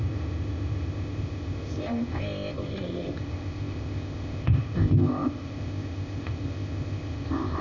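A wooden spoon knocking twice on the rim of a frying pan, about four and a half seconds in, as cream is knocked off it into the pan, over a steady low hum.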